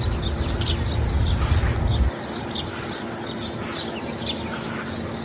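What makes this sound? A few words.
birds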